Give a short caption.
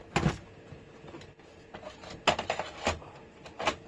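Irregular clusters of sharp metal clicks, knocks and scrapes as a drive is pushed and seated into the drive bay of an opened Compaq Prolinea 4/25S desktop's steel case.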